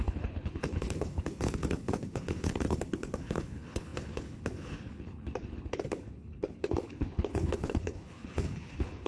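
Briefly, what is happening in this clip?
Aerial fireworks display.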